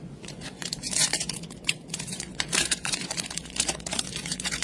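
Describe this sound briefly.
Baseball-card pack wrappers crinkling and tearing as packs are opened by hand, in irregular rustles that come and go, louder in a few spells.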